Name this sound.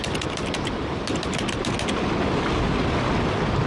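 clicks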